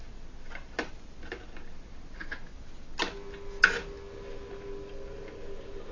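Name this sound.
pliers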